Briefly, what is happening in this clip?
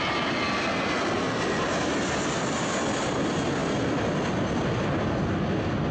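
Twin-engine Airbus A320-family jet airliner taking off at full thrust.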